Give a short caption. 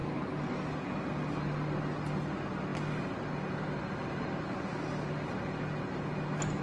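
1979 Daewoo-Ikegai 20x60 tool room engine lathe running with its spindle at about 220 rpm: a steady geared hum with a low pulsing throb.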